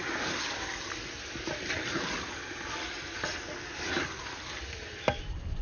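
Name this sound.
stirring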